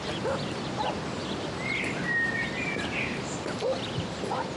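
Birds chirping against a quiet outdoor background, with a few faint footsteps.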